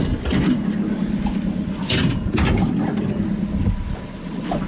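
Outboard motor running steadily at low speed, with several sharp splashes and knocks, the loudest about two seconds in, as a big king salmon is hauled aboard in a landing net.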